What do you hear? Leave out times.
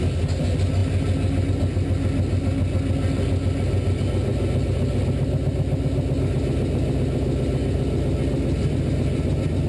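GMC one-ton 4x4 truck's engine starting for the first time after the rebuild work.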